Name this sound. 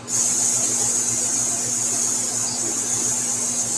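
airbrush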